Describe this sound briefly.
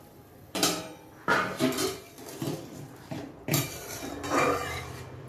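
A metal lid clattering as it is lifted off a metal kadai.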